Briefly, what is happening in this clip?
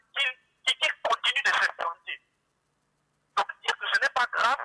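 A caller's voice over a telephone line: speech in short phrases with brief pauses, sounding thin and narrow, with no bass.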